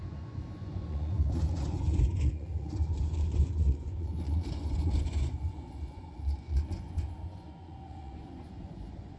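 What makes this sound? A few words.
tram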